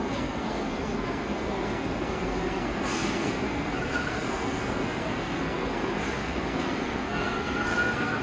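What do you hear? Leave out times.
R62A subway train pulling out of a station, its steel wheels clattering over the rail joints.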